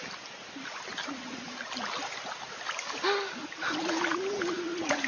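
Shallow water splashing and sloshing as a pug paddles its legs while held up by its harness, with a long drawn-out wavering vocal tone in the second half.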